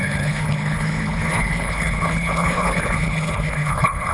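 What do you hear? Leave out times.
Yamaha Nytro RTX SE snowmobile's four-stroke triple engine running at trail speed, its pitch rising and falling with the throttle, with a higher whine that rises and falls along with it.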